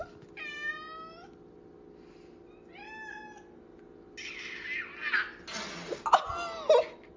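Cats meowing: one long meow about half a second in and a shorter one about two and a half seconds in. Then comes a louder, harsher spell of cat cries with spitting noise while two cats swat at each other. It cuts off suddenly near the end.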